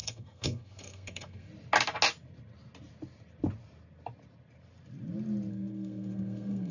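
Light metallic clinks and taps as turbocharger parts are handled on a workbench. About four and a half seconds in, a steady low hum with several overtones rises in and holds.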